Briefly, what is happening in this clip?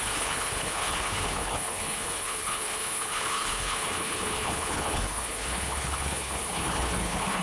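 Large vertical band saw running and ripping a log lengthwise, a loud steady machine sound whose tones waver as the blade works through the wood.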